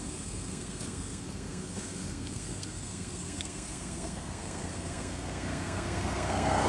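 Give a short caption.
A motor vehicle passing by.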